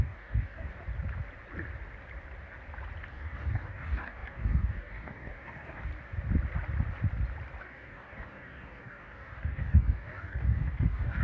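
Water trickling and dripping off a large square lift net as it is hauled up out of a pond, with irregular low thumps and rumble that grow busier near the end.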